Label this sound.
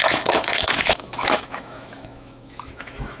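card pack wrapper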